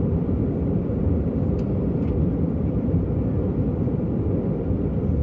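Steady low rumble of an airliner in flight, heard inside the cabin. Near the end a deeper, louder drone takes over.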